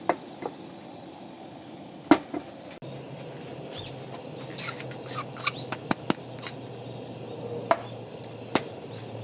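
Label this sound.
coffee grinder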